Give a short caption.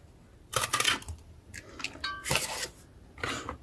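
Stampin' Up! foliage craft punch snapping through green cardstock to cut out leaf sprigs.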